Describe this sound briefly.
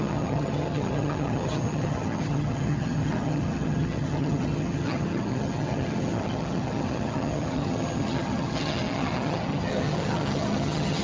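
Foil coating machine line running: a steady machine hum and rolling noise from its rollers and drives, with a thin high whine over it and a few sharp clicks.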